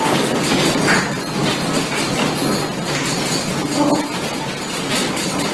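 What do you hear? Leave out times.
A room shaking in an earthquake.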